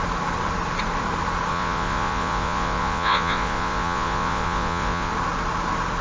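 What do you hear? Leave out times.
Steady road and engine noise inside a car cruising at about 72 km/h on a highway.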